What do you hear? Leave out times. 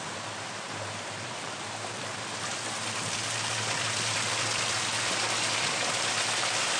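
Small rainforest creek surging with stormwater runoff after a light shower.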